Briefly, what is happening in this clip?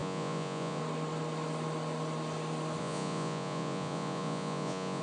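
Over-the-range microwave oven running with a steady low hum while heating a mug of milk and chocolate syrup.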